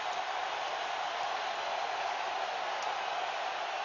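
Large stadium crowd cheering in a steady roar after a big defensive hit.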